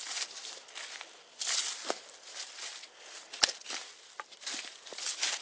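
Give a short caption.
Footsteps crunching through dry fallen leaves on a forest floor, in an uneven walking rhythm.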